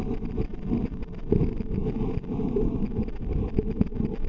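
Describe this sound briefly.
Steady low rumble of underwater noise picked up by a submerged camera, with water moving against the housing and no clear animal calls.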